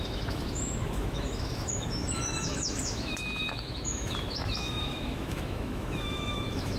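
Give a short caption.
Several small songbirds singing.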